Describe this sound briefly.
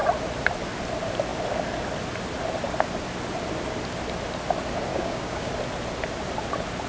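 Underwater ambience picked up by a camera held under water: a steady muffled hum with a low rumble and a few scattered faint clicks.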